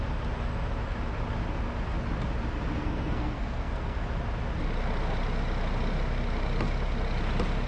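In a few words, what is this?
truck engine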